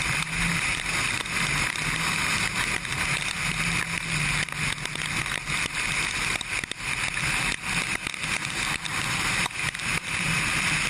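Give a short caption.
Kawasaki Ninja sport bike's inline-four engine at a steady cruise in the rain, its low drone mostly buried under constant wind rush and the hiss of tyres on the wet road. Frequent small crackles come from rain and wind striking the camera.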